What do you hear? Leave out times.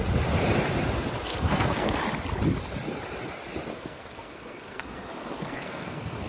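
Shallow surf washing up and foaming over the sand at the water's edge, with wind buffeting the microphone.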